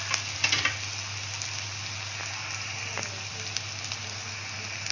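Chopped onions frying in hot oil in a kadhai, a steady sizzle, with a few light clicks in the first second.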